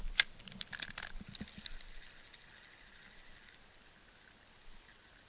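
Spinning reel being worked after a cast: a handful of sharp clicks in the first second or so, then a faint steady whir as the line is cranked in, stopping a little before 4 s. A low rumble sits under it on the microphone.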